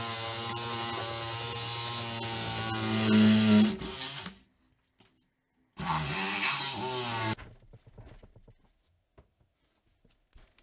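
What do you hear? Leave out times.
Cordless reciprocating saw running and cutting through the plastic case of a drained car battery, its motor whine wavering in pitch as it cuts.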